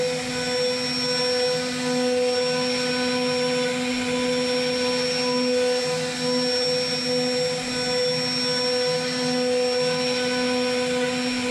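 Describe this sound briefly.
CNC router spindle running with a steady whine while its bit carves a relief pattern into a wooden panel, over the even hiss of the cut.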